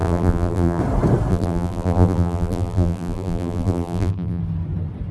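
Snowstorm recorded on a phone: steady low rumbling storm noise from wind and heavy snowfall. About four seconds in, it cuts to a quieter low rumble with the highs gone.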